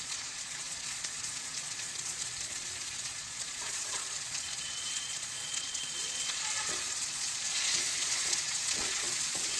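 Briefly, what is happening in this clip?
Oil sizzling in a wok as shredded cabbage fries with onion and green masala, with a few clinks of a metal spatula.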